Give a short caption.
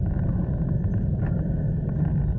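Steady low rumble of a Honda motor scooter and the road traffic around it, heard from the rider's own camera.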